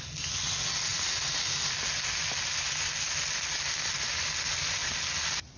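Meat frying in a cast-iron skillet: a steady sizzle of hot fat, with faint clicks of the utensils, cutting off sharply near the end.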